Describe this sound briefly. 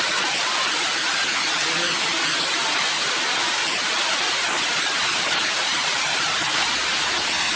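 Heavy rain falling steadily: an even hiss.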